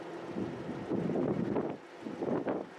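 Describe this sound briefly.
Gusts of wind buffeting the microphone in short irregular bursts, over the steady running of a vehicle engine.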